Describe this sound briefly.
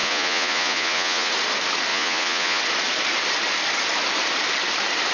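Violent hailstorm: hailstones larger than a one-franc coin and heavy rain coming down hard on pavement and buildings, making a dense, steady roar.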